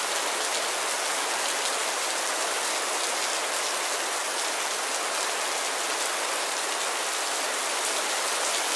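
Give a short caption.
Heavy rain falling steadily, a dense even hiss with no let-up.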